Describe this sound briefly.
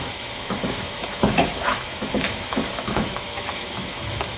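Steady hiss with irregular soft footsteps and handling knocks from someone walking through a bare, unfinished house.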